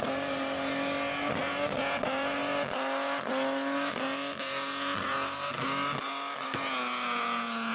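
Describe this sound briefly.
Ford Barra 4.0-litre straight-six in a Falcon ute held at high revs through a burnout, the rear tyres spinning and squealing. The revs sag and climb back a couple of times, and sharp cracks punctuate the engine note.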